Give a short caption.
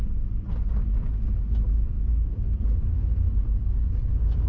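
Steady low rumble inside the cabin of a moving 2005 Subaru Forester: engine and snow tires on a snowy road.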